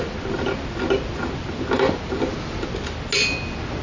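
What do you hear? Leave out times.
Fingernail picking and scratching at a sticker on a CB radio's metal case.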